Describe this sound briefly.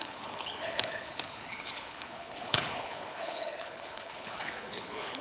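Futsal ball being kicked and bouncing on a hard court floor.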